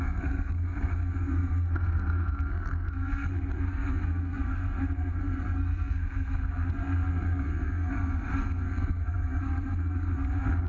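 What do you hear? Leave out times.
Steady, loud wind rumble buffeting a bicycle-mounted action camera's microphone while riding at speed, with tyre and road noise underneath.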